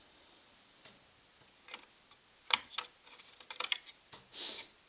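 A few light, irregular clicks and taps, with a short soft rustle near the end: small computer parts being handled and fitted on a bare motherboard.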